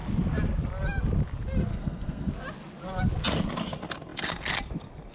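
Canada geese honking overhead, then two shotgun blasts from a Remington 870 about two seconds apart, with two fainter sharp clicks between them.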